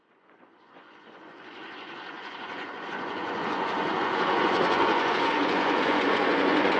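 Four Clyde-built EMD 49 class diesel-electric locomotives hauling a grain train, their engines droning with steady tones over rail noise. The sound swells from faint to loud as the locomotives approach and pass close by.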